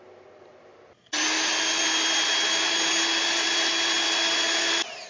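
Bajaj Majesty electric hand mixer beating eggs and sugar: a steady motor whine starts suddenly a little over a second in and runs for almost four seconds. It is then switched off and fades as the motor spins down.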